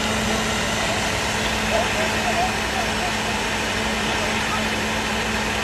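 Idling emergency vehicles: a steady loud rushing noise with a low, even hum. Faint voices show through it about two seconds in.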